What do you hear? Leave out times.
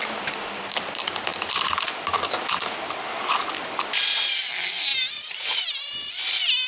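Angle grinder with a thin cutting disc slicing through the aluminium casing of a diesel fuel filter, a harsh high grinding run in several bursts. Between cuts the motor's whine slides up and down in pitch as the disc speeds up and slows.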